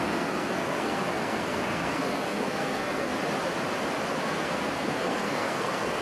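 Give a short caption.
Rushing water of a rocky mountain stream and waterfall: a steady, even rush of white water pouring over boulders, unchanging throughout.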